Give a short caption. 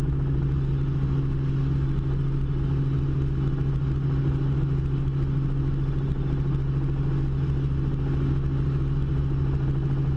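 Robinson R44 helicopter in cruise flight heard from inside the cabin: the engine and rotors make a loud, steady drone with a constant low hum that does not change.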